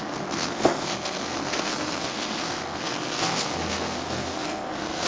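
Tissue paper and plastic packing wrap rustling and crinkling as they are handled and pulled out of a shoe box, with a few sharper crackles.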